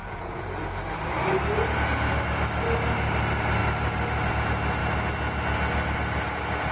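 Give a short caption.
Cummins 8.3-litre straight-six diesel of a digger derrick truck running steadily while the hydraulic boom is worked.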